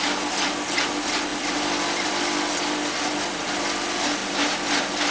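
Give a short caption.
Electric-motor-driven hammer mill running and grinding branches fed into its hopper: a steady motor hum under a harsh, rough grinding noise that swells in irregular bursts as the wood is shredded.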